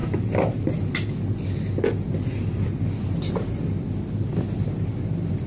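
Handling of plastic earbud charging cases and their cardboard boxes: scattered light clicks and taps, the sharpest one near the end.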